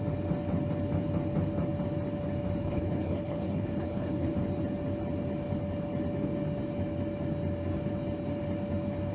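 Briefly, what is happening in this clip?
A train running along the track, heard from inside.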